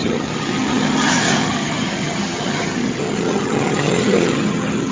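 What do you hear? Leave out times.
A motor scooter passing close by on the street.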